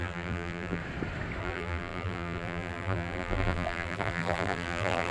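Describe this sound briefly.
Wind rumbling on the microphone throughout.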